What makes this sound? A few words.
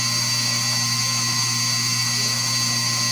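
electrical hum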